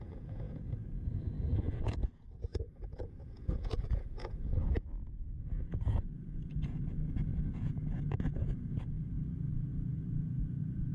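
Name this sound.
motor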